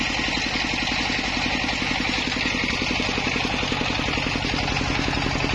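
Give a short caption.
Homemade belt-driven circular saw, powered by a stationary single-cylinder diesel engine, ripping a petung bamboo culm lengthwise: the engine runs steadily under load while the blade cuts.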